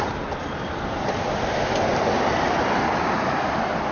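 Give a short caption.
Street traffic noise: a car driving by on the road.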